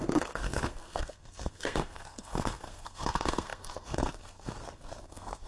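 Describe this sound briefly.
Bites into a packed ball of freezer frost.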